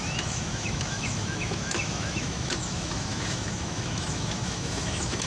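Birds chirping over a steady outdoor background with a thin high tone, broken by a few sharp clicks of the plastic dash trim panel being pried loose: two around the middle and another near the end.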